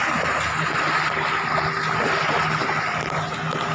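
Small waves washing on a sandy shore, with a steady hum underneath. Two sharp clicks a little after three seconds in, about half a second apart.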